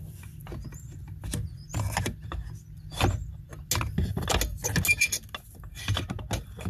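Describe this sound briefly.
Irregular clicks, knocks and rattles of a plastic HVAC blend door actuator and its metal mounting bracket being handled and worked into place among the dash parts, over a low steady hum.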